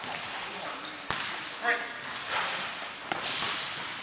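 Basketball shoes squeaking and landing on a hardwood gym floor during a quick side-to-side shuffle drill: one short high squeak about half a second in and a sharp thud just after a second.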